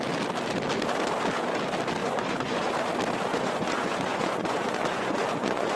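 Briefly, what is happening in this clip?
Wind buffeting the microphone on an old ski boat running under way, with the boat's engine and the rush of the hull through the water beneath it; steady throughout.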